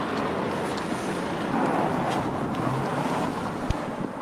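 Street traffic noise: a car driving by on the road, a steady rush of engine and tyres that swells slightly midway, with one brief thump near the end.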